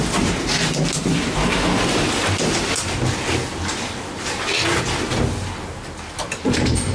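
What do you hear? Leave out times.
Doors of a Deve Schindler hydraulic elevator sliding and clattering, with a series of knocks and rattles.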